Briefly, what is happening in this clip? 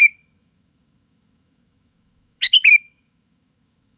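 Sooty-headed bulbul (kutilang) calling.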